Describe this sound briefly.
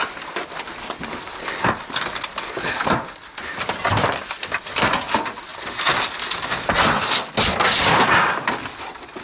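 Irregular crunching, snapping and knocking of dry wood and brush being trampled and moved about.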